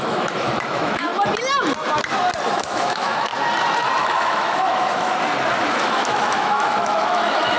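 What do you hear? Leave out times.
Crowd chatter and shouts in a sports hall.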